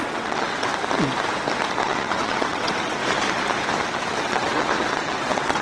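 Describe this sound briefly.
Steady, dense noise of heavy rain and water in flood.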